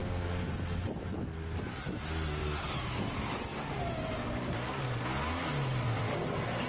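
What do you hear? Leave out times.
Polaris Big Boss 6x6 ATV's two-stroke engine running under way.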